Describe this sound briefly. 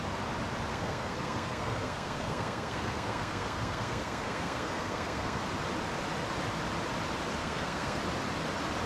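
Small rocky creek rushing over rocks, a steady rush of water that grows gradually louder.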